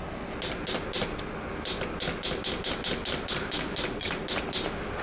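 Sharp mechanical clicking from the bicycle being worked on: three separate clicks, then a steady run of clicks at about four a second for roughly three seconds, stopping before the end.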